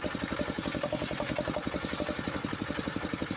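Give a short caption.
Engine of a mobile circular sawmill running steadily to drive a large circular saw blade, with a few short higher bursts of noise as the blade cuts through timber.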